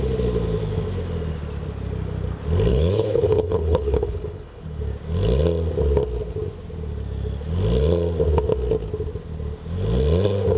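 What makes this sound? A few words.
car exhaust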